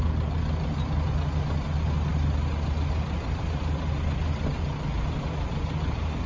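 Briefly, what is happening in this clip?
Toyota Sport Rider's 1KD-FTV 3.0-litre four-cylinder common-rail turbodiesel idling, a steady low hum.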